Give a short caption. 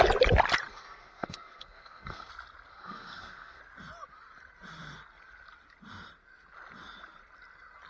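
Pool water splashing and bubbling around a camera held underwater.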